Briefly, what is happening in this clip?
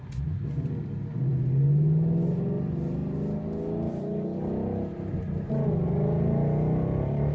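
2015 Mustang GT's 5.0 V8 heard from inside the cabin through an aftermarket exhaust, accelerating.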